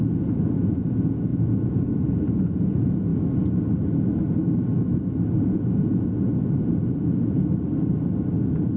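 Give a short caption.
Boeing 737 cabin noise in flight, heard from a window seat over the wing: a loud, steady, low roar of the jet engines and the airflow past the fuselage.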